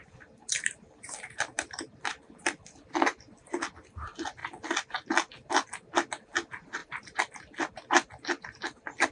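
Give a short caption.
Close-miked chewing of hand-fed rice and fried chicken, with wet mouth smacks and clicks.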